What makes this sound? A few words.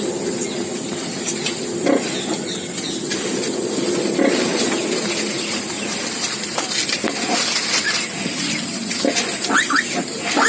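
piglet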